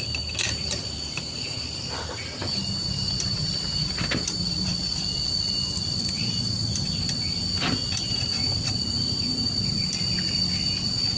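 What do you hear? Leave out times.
Scattered light clicks and knocks as motorcycle engine parts are handled and fitted.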